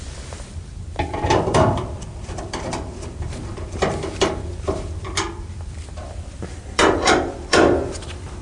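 Screws being driven with a hand nut driver into a clothes dryer's sheet-metal front bulkhead: scattered clicks, clinks and light knocks of the tool, screws and gloved hands against the metal, with a cluster of sharper clicks about six and a half seconds in.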